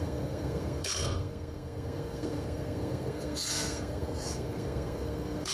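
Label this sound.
barbell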